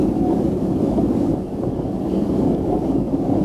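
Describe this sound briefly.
Flipper 630 HT motorboat moving slowly: a steady low rumble of engine and water, with wind noise on the microphone.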